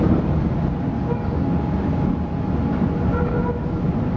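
PCC streetcar running along the track: a steady rumble, with a faint whine coming in about a second in.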